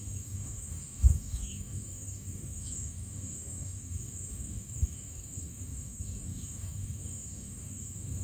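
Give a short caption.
Natural ambience: a steady high insect drone, with scattered short bird chirps over it. Underneath runs a low rumble with a few dull thumps.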